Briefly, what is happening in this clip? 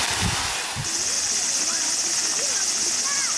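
Park fountains spraying and splashing.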